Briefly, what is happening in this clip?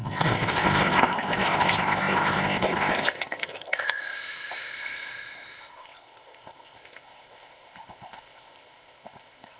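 Scuba diver breathing underwater through an open-circuit regulator.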